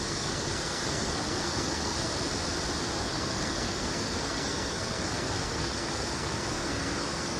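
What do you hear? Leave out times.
Steady city ambience: an even, continuous wash of traffic and urban noise, with no single sound standing out.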